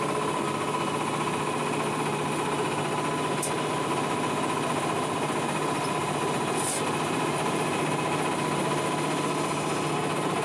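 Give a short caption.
A small boat's engine running steadily at an even pitch, driving the boat across the water.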